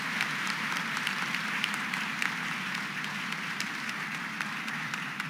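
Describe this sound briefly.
Large audience applauding steadily, a dense patter of many hands clapping.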